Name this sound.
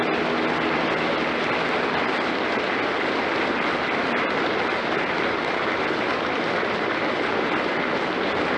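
audience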